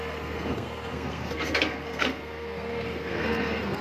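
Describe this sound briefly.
Tata Hitachi crawler excavator's diesel engine running steadily as it digs, with a steady whine on top.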